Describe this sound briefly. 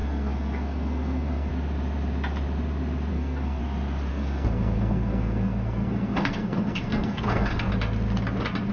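Mini excavator's diesel engine running steadily while it grabs and swings logs, with scattered wooden knocks and clatters as logs strike one another and the dump truck bed.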